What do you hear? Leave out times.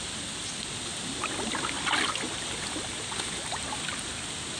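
Small water splashes and trickles in brief bouts over a steady hiss.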